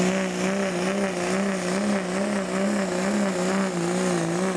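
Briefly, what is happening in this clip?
Diesel pickup truck engine held at high revs under full load while pulling a weight-transfer sled. Its pitch wavers rapidly up and down throughout as the revs surge.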